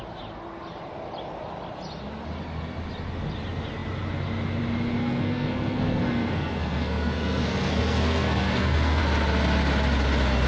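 Hino garbage truck's diesel engine approaching along the road, growing steadily louder as it nears, with a low engine hum that is loudest in the last couple of seconds.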